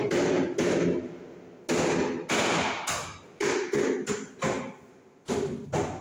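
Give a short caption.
Hammer blows on a patio door frame being fitted: over a dozen sharp strikes at an uneven pace, each ringing out and echoing in a bare tiled room.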